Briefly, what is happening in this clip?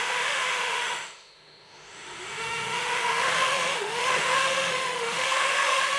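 Racing quadcopter's four T-Motor F40 II 2600kv brushless motors spinning triple-blade 5-inch props in a hover.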